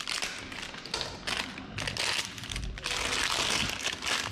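Clear plastic packaging bag crinkling and rustling as hands work it open, louder about two seconds in and again near the end.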